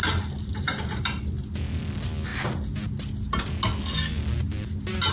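Metal serving utensils clinking and scraping against a baking dish and a pan as baked squash is lifted out to serve: a scattering of light, irregular clicks and scrapes.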